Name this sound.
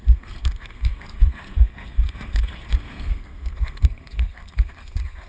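footsteps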